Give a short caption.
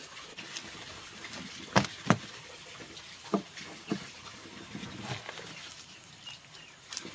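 Water trickling steadily.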